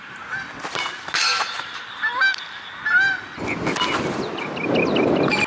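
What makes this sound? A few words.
soccer ball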